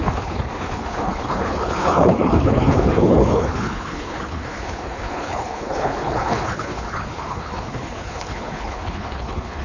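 Steady low rumble of a car driving on a snow-packed road, heard from inside the cabin, swelling louder for about a second and a half around two seconds in.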